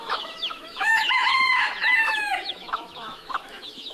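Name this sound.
chicken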